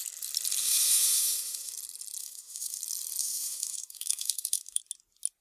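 Water trickling and running for about four seconds, then a scatter of drips that stops a little over four and a half seconds in.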